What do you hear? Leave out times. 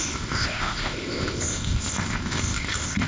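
Kayak paddling on calm water: paddle blades dipping and pulling through the water with drips and swishes, and a few sharp knocks of the paddle against the hull.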